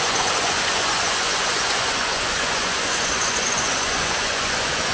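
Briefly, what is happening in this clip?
Shallow forest stream running over rocks, a steady rush of water.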